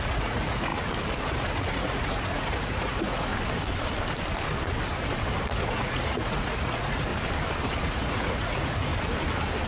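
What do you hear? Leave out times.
Heavy rain falling steadily, a dense hiss with occasional louder drops ticking sharply.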